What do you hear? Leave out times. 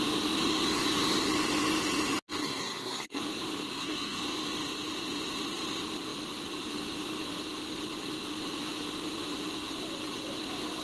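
Cafemasy hot-air coffee roaster running steadily, its fan blowing the beans around the glass roasting chamber.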